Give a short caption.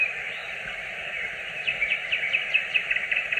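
Nightingale singing.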